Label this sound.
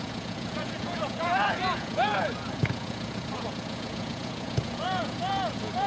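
football match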